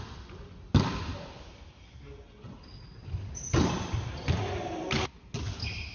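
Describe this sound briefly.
A volleyball being struck and hitting a hardwood gym floor: five or so sharp smacks, each echoing through the hall.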